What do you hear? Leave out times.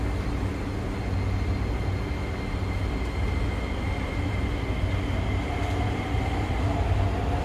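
Inside a Toei 5500 series subway car standing at a station: the car's equipment keeps up a steady low hum.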